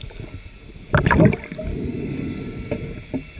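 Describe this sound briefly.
Lake water splashing and sloshing against a camera at the surface.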